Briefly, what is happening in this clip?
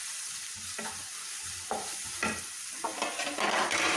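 Chopped onions frying in oil in a nonstick pan with a low, steady sizzle. A wooden spatula stirs and scrapes them in irregular strokes.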